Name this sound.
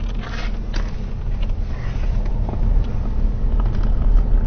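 footsteps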